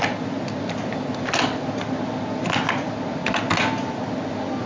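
Typing on a computer keyboard: about ten separate key clicks at an uneven pace, some in quick pairs and threes, entering a short word.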